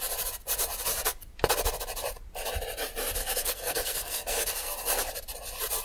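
Pen scratching across paper in continuous drawing strokes, broken by a few brief pauses as it lifts, then cutting off suddenly near the end.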